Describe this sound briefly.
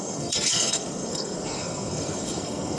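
Steady wind noise.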